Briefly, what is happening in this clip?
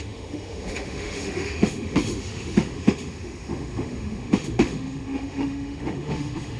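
Enshu Railway 1000-series electric train 1006F pulling away.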